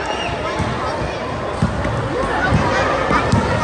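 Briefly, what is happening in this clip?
A basketball bouncing on a hard court, a few scattered thuds as it is dribbled, under low chatter of voices from players and spectators.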